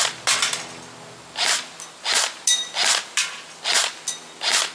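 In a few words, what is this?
airsoft gun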